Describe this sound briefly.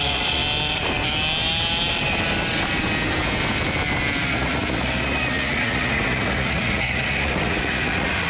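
Racing kart engine heard from on board, revving up and down through the corners.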